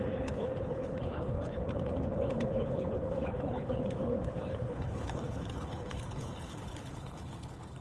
the wind sings in the metal fence, people passing by
(SD702, Audio Technica BP4025)